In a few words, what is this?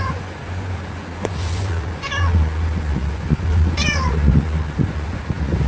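cat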